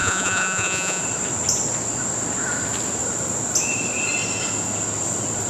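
Woodland insects making a steady high-pitched buzz, with short repeated bird calls and three brief sharp chirps about two seconds apart.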